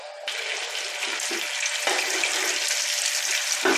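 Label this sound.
frying fat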